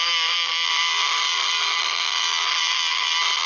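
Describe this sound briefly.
Dremel rotary tool grinding metal off an aluminium piston to bring its weight down to match the other pistons for balancing.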